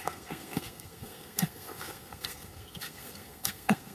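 Hands digging in wet mud, with irregular soft thuds and slaps as clods are scooped and tossed, about six hits, the loudest near the end.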